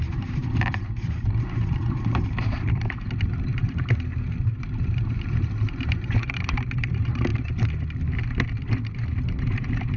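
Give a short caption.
Mountain bike rolling fast over a loose, rocky trail: a steady low rumble of tyre and wind noise on a bike-mounted camera, with frequent rattling clicks and knocks as the bike jolts over stones.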